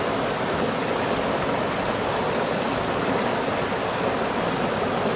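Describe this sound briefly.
Small waterfall pouring between boulders into a pool, a steady rush of falling and splashing water.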